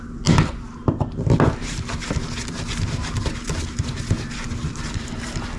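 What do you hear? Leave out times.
Screwdriver working at a wall outlet: scattered small clicks, scrapes and knocks of the tool against the screws and plastic.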